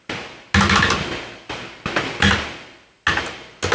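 Computer keyboard typing: a handful of separate keystrokes at an irregular pace, with short pauses between them.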